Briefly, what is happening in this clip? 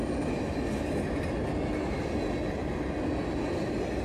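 A freight train of empty covered hopper cars rolling steadily past, with a continuous rumble and clatter of wheels on the rails.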